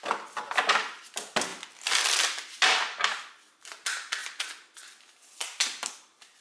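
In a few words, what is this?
playing cards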